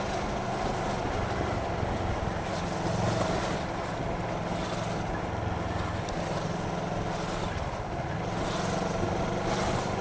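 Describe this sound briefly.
Motorcycle engine running under way, heard from a bike-mounted dashcam, with wind noise on the microphone; the engine note shifts up and down as the rider moves through traffic. One sharp click late on.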